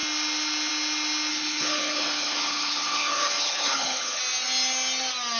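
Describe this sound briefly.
Rotary tool in a wooden jig spinning a small sanding drum, with a steady whine.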